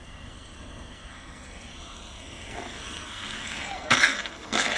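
Small electric radio-controlled plane's motor whining, growing louder and dropping in pitch as it comes in low over the road. Then several short, rough scraping bursts as it touches down and rolls on the asphalt.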